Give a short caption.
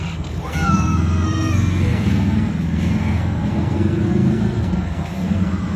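Cat meowing.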